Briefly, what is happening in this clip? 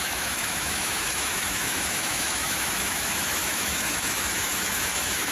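Steady rush of a waterfall: water pouring over rock ledges and falling into a pool below.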